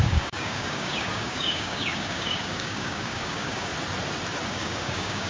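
Steady outdoor hiss with a few faint, short, high bird chirps, some falling in pitch, between about a half and two and a half seconds in. A brief low thump comes just after the start.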